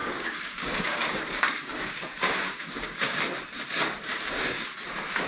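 Clear plastic wrapping crinkling and crackling as it is peeled off a new cartridge water filter, in irregular small crackles.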